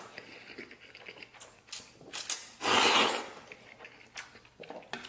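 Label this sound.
slurping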